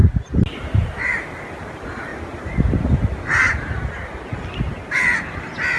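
Crows cawing, four separate caws a second or more apart, over low rumbling gusts of wind on the microphone.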